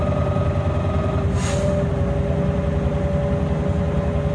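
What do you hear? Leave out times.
Isuzu Erga city bus heard from on board: the engine drone and a steady drivetrain whine while it drives, with a few sharp knocks.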